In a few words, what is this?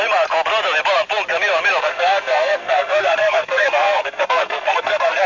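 walkie-talkie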